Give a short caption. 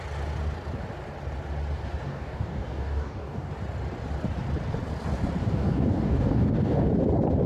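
Diesel locomotive engine running with a steady low hum, heard from a distance.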